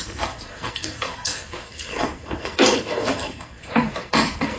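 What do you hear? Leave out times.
Ramen noodles being slurped and chewed, with irregular short clicks and slurps.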